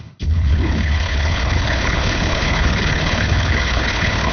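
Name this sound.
engine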